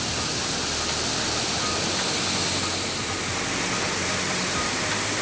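Water pouring over a dam spillway: a steady, even rush.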